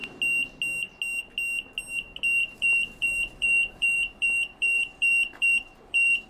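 Shop anti-theft security gate alarm beeping, about three short high beeps a second, with a brief break about six seconds in: the signal that an item with an active security tag is passing through the gate.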